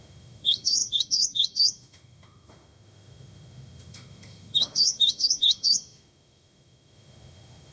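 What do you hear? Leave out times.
Gelatik wingko (great tit) calling.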